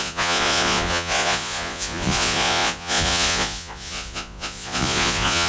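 Sheets of paper rustling and crackling as they are handled and leafed through, in short irregular bursts.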